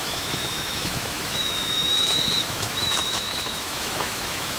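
Steady outdoor hiss like light rain, with three high, thin, drawn-out whistled bird notes, each lasting about a second.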